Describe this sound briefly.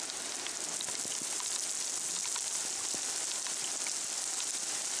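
Heavy rain pouring onto a tarmac road, a steady hiss.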